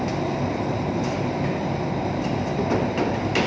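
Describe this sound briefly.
Steady rumbling background noise. A few light clicks.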